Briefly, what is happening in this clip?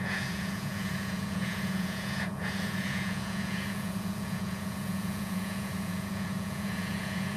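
Airbrush spraying white base coat, a steady hiss of air and paint over a constant low hum.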